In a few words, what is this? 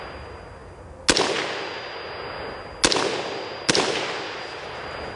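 rifle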